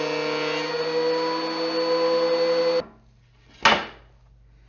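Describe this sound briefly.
Benchtop thickness planer running with a steady hum and whine.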